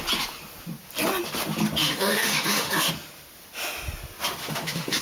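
Chihuahua panting rapidly in two runs, the second starting shortly after a dull thump a little past the middle.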